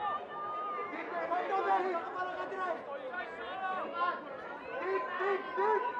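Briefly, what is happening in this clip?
Spectators chatting and calling out, several voices overlapping throughout with no single speaker standing out.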